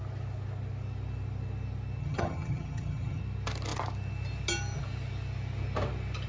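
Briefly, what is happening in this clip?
Knocks and clatter as a silicone trivet and a stainless steel cooking pot are set down on a wooden chopping board.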